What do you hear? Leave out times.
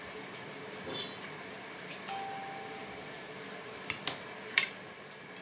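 Metal knife clicking and scraping against a ceramic plate while cutting a slice of sponge cake: a few sharp clinks.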